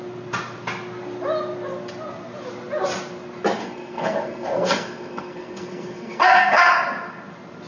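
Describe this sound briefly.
Small dog whining and yipping.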